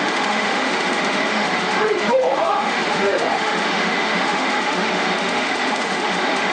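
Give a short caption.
Motor-driven belt of a Van de Graaff generator running with a steady, even whine that has several overtones, with faint irregular ticks from high-voltage sparks jumping to a bare arm.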